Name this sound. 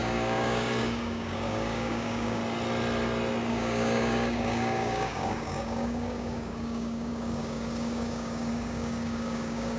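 leaf vacuum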